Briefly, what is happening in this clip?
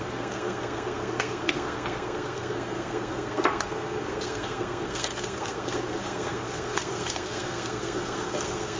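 Egg and diced vegetables sizzling steadily in a nonstick wok while a wooden spatula stirs and scrapes through them, with scattered clicks of the spatula against the pan.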